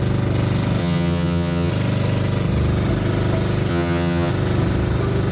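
Inboard engine of a motorized outrigger fishing boat (bangka) running steadily, a loud, even, pulsing drone.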